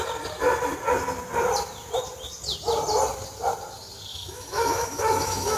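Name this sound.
dog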